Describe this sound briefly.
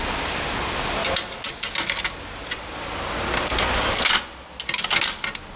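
Hard plastic clicking and clattering from a treat puzzle toy as a rabbit noses and shifts its turning lid.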